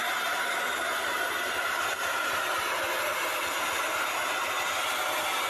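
Loud, steady hiss of noise from a carnival sound system being tested, with the sound mostly in the middle and upper range and little bass.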